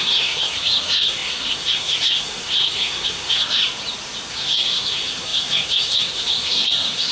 Soundscapes > Nature
Birds at Feeder Montrose Colorado
Recording of birds flying around backyard feeder. Sounds of wings flapping, seeds being eaten, occasional bees. Much chirping. Zoom H4nPro
birds, nature, feeding, birdsong, field-recording, spring